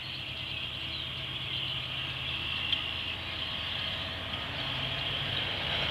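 Diesel locomotives of an approaching freight train heard from afar: a low, steady engine drone that grows slowly louder. A steady high-pitched chorus sits above it.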